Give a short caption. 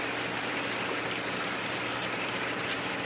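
Aquarium air stone bubbling steadily in a bucket of water, with a faint steady hum underneath.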